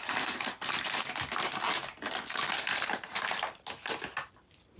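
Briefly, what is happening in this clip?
Plastic wrapping of a blind-box figure crinkling and crackling in the hands as the figure is unwrapped, in a long run with short pauses.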